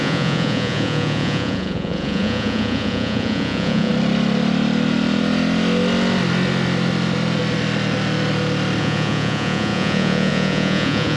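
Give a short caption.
Ducati Supersport's L-twin engine under way on the road, its pitch rising and falling as the rider accelerates, shifts gears and eases off. Wind and road noise run underneath.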